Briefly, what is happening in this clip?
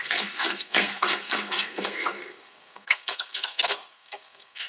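Short, irregular scrubbing and scraping strokes on a rusty metal wrench.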